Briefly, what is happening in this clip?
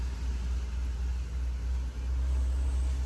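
Steady low drone of a truck's engine and tyre hiss on a wet road, heard from inside the cab.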